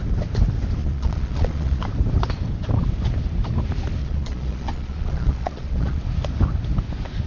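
A horse's hooves striking a wet gravel track in a run of sharp, uneven clip-clops. Wind rumbles on the microphone underneath.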